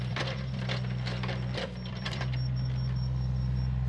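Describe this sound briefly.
Tractor engine running steadily, with scattered knocks and scrapes from the work.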